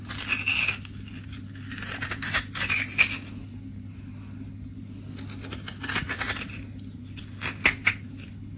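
Metal spoon scraping the soft flesh out of a peeled potato half in four short bursts of scooping, over a steady low hum.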